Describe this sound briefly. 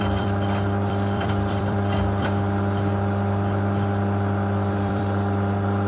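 Miele W2573 front-loading washing machine.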